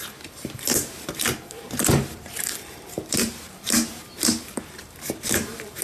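Glossy green slime being squeezed and kneaded by hand, giving sharp clicks and pops from trapped air, about two a second.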